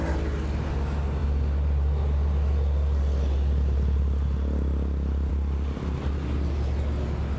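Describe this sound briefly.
Motor scooter engine running on the move, with road and wind noise.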